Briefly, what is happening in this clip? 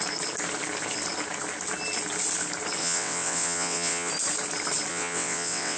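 Fish curry gravy boiling in a pan, a steady bubbling with scattered pops.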